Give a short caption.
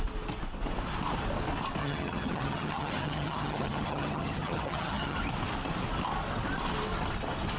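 Passenger coaches rolling past close by: a steady rumble of steel wheels on rail, with repeated clacks as the wheels cross the rail joints.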